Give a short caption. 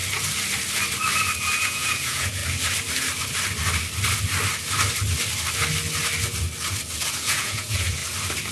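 A plastic bag worn over a hand crinkles and rustles steadily as it squeezes and kneads a moist dough of grated cassava and palm sugar in an enamel bowl.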